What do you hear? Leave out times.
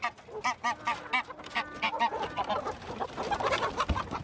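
Chickens clucking in quick runs of short calls.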